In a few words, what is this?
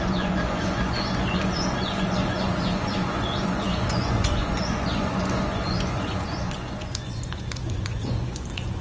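chirps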